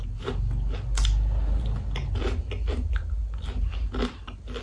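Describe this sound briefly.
Close-up eating of crispy KFC fried chicken wings: many sharp crunches as the breaded coating is bitten, with chewing in between.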